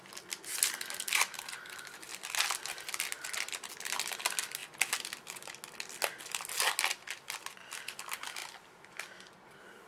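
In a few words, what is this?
foil wrapper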